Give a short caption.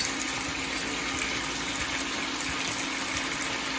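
Oil and mutton pieces sizzling and bubbling steadily in a pot.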